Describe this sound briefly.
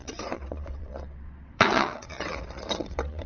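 A metal spatula scraping and clinking in an iron wok as hard pieces of roasted multani mitti (fuller's earth) are lifted out and dropped onto a steel plate. The sharp clinks come at irregular intervals.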